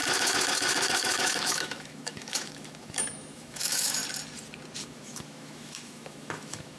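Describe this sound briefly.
A 93-year-old Singer 128K sewing machine stitching a seam.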